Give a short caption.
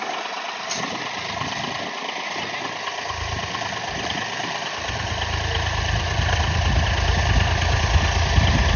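Tractor engine running as it pulls a potato digger through the field.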